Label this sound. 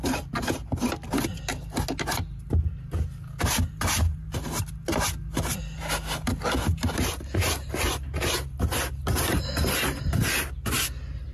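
brush scrubbing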